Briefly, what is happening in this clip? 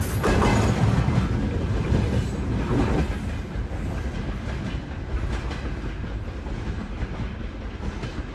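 Long freight train rolling past, its wheels clicking over the rail joints in a steady run of clacks.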